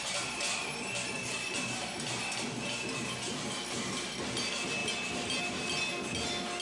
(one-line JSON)
{"title": "Neukölln, Berlin, Deutschland - Berlin. Demonstrationszug – Herrfurthstraße", "date": "2012-05-20 16:00:00", "description": "Standort: Vor Herrfurthstraße 11-12, Blick Richtung Straße (Süd).\nKurzbeschreibung: \"Lärmdemo\" gegen die \"Luxusbebauung\" des Tempelhofer Feldes.\nField Recording für die Publikation von Gerhard Paul, Ralph Schock (Hg.) (2013): Sound des Jahrhunderts. Geräusche, Töne, Stimmen - 1889 bis heute (Buch, DVD). Bonn: Bundeszentrale für politische Bildung. ISBN: 978-3-8389-7096-7", "latitude": "52.48", "longitude": "13.42", "timezone": "Europe/Berlin"}